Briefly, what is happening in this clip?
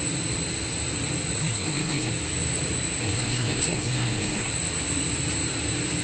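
A YICH Finishing wood-door and cabinet-door sanding machine running, its motors and cylindrical brush sanding rollers spinning. It makes a steady low rumble with a constant high whine over it.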